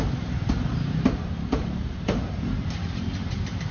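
Steady low rumble of motor traffic, with sharp knocks about once or twice a second.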